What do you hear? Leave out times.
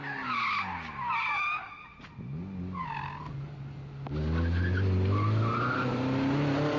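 Renault Clio rally car driven hard on tarmac: the engine revs rise and fall through gear changes and lifts.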